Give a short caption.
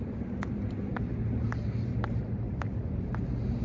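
Wind buffeting the microphone outdoors: a steady, loud low rumble.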